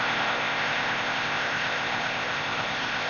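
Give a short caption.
Heavy-haul truck's diesel engine idling steadily, a constant low hum that does not change.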